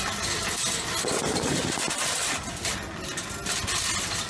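Wire shopping trolley rattling as it is pushed over a tiled floor, its wheels and basket clattering, with a burst of louder clatters between about a half and one and a half seconds in.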